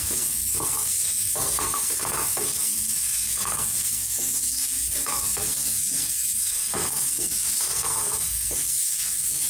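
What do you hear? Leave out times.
Sliced onions sizzling in a hot wok, with a steady hiss.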